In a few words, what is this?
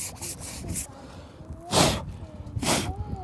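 hand saw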